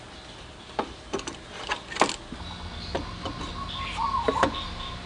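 A string of light clicks and knocks at uneven intervals, with a loud one at the very start, over a low steady hum.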